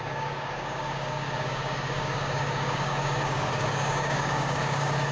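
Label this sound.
diesel locomotive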